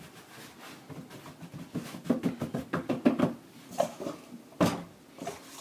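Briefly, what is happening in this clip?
Floured hands kneading and slapping sticky Irish soda bread dough.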